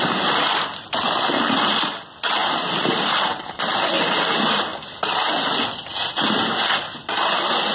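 Fresh concrete being pushed and worked into a foundation trench, in about six strokes, each starting suddenly and lasting around a second.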